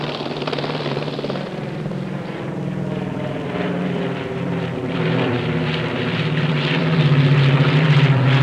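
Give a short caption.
Propeller aircraft flying low overhead.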